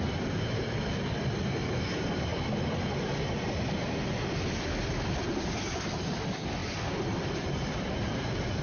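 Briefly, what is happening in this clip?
Freight train wagons rolling past close by, a steady rumble and clatter of steel wheels on rail.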